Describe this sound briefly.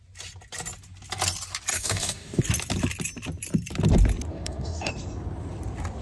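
A bunch of keys on a Mazda key fob jangling and clicking in a hand.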